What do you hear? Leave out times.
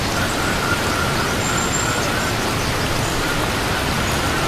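Outdoor birdsong: repeated high chirping trills.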